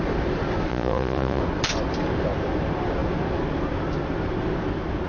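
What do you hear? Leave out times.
Ford patrol vehicle in a pursuit at about 120 mph: steady road and wind noise heard from inside the cabin.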